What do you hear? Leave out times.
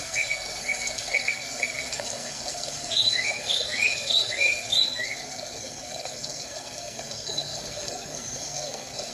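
Birds chirping over steadily running water.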